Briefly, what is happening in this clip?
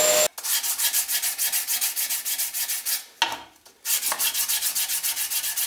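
Electric belt and disc sanders running while a wooden knife handle is pressed against the moving abrasive: a steady hiss of grinding with a constant motor whine.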